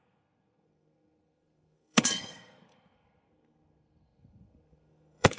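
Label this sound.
revolver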